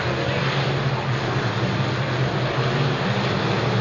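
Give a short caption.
Several B-Mod dirt-track race cars' V8 engines running at low, steady revs as the cars circle slowly under caution.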